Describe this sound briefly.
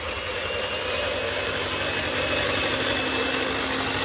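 Electric hand mixer running steadily, its twin wire beaters whipping egg whites in a glass bowl to make them fluffy. The motor whine shifts a little in pitch now and then.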